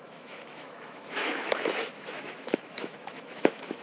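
A dog's claws clicking on a tiled floor: a few sharp, separate taps in the second half, after a short burst of noise less than halfway in.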